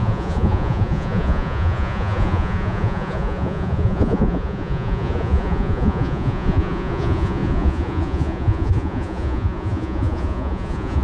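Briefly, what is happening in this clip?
Road traffic noise: a steady low rumble, with faint scattered ticks.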